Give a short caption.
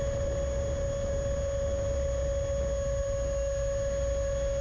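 The 64 mm electric ducted fan of a Freewing Stinger RC jet, on 4S power, whines at a steady pitch at cruise throttle, with airflow rumbling over the onboard microphone.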